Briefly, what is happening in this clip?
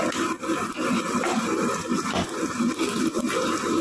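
Pork belly frying in its own rendered fat in a pan, a steady sizzle with scattered small crackles and pops.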